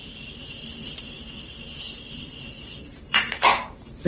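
Makeup setting spray misted onto the face: a faint steady hiss for about three seconds, then two short, sharper spritzes.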